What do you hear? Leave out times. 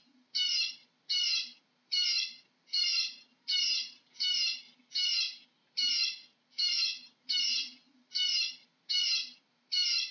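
Eurasian bullfinch calling.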